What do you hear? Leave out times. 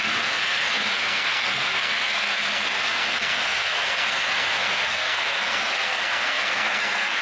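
Model trains running on the layout's track.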